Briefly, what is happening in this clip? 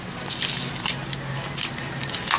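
Thin clear plastic wrap being peeled off a smartphone.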